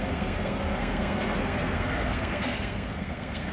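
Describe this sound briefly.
Heavy vehicle engine running steadily, a low rumble.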